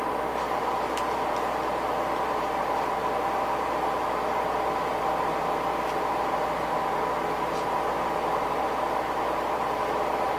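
A steady machine hum with a constant pitch fills the room, with a few faint small clicks from a pointed tool being worked into the hook holes of an epoxied lure.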